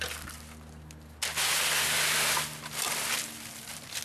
Collège Pons, Perpignan, France - Ramassage des feuilles mortes
L'employé ramasse les feuilles mortes dans la cour à l'aide d'une pelle et d'un râteau et les charge dans son camion.